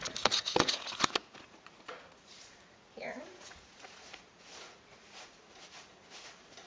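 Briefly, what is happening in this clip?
A damp cotton rag rubbing over faux-suede baby carrier fabric in short strokes.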